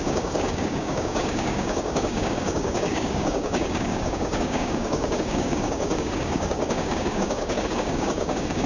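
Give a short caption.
New York & Atlantic Railway locomotive 261 approaches with a low diesel rumble that grows louder.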